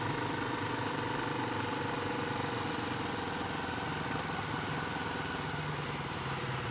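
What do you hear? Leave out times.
Steady mechanical hum made of several pitched tones that drift slowly, over a dense rushing noise.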